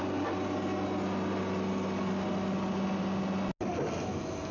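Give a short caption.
Al-Jon Super 400 logger/baler running, its 175-hp Cummins 5.9 diesel engine and hydraulics giving a steady drone with a humming tone.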